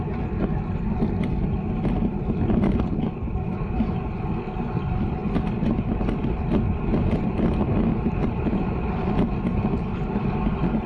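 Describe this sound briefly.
Focus Izalco Max road bike ridden at speed on smooth asphalt: a steady rush of wind on the action camera's microphone with tyre hum from the road, and faint small ticks high up.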